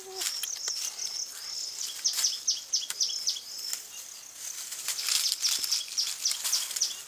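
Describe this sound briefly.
Forest wildlife chirping.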